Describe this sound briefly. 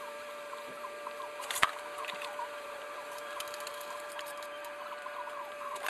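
Workshop handling noise: scattered small clicks and short squeaks over a steady electrical hum.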